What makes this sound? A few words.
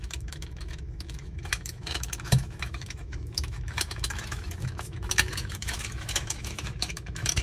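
toy figure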